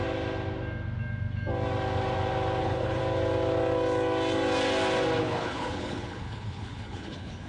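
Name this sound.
freight train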